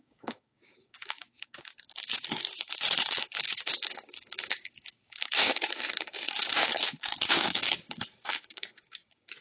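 A foil baseball card pack being crinkled and torn open close to the microphone, in two long bouts of dense crackling, from about one and a half to four seconds in and again from about five and a half to seven and a half seconds in.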